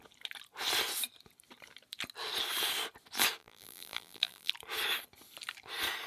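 A person chewing and crunching food in about five short bursts, with small mouth clicks between them.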